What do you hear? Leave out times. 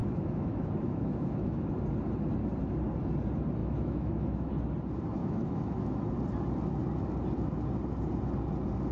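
Boeing 737 MAX cabin noise in flight: a steady low rush of airflow and engine.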